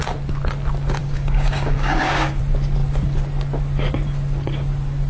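Close-up mouth sounds of biting and crunching a crisp chocolate topping, with a denser burst of crunching about one and a half seconds in, followed by small clicks as a metal spoon works at a hard chocolate cupcake. A steady low hum runs underneath.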